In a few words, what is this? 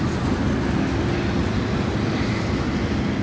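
freight train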